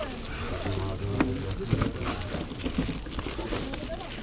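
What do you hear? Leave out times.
Low, indistinct talk in a shop.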